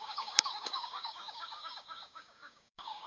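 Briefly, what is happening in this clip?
Saki monkeys calling.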